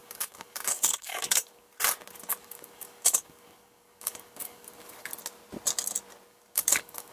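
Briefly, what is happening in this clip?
LEGO bricks clicking and rattling: small plastic pieces picked out of clear plastic sorting trays and snapped together into pole traffic lights, an uneven run of sharp little clicks and clatters over a faint steady hum.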